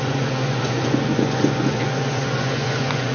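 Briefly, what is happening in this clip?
A steady low hum.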